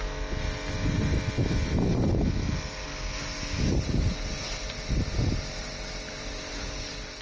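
Pressure washer running on a boat deck: a steady motor hum under the hiss of the spray, with a few louder low rumbles along the way. It stops abruptly near the end.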